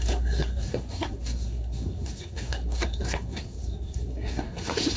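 Tarot cards being shuffled and handled: a string of irregular soft card clicks and flicks over a steady low hum.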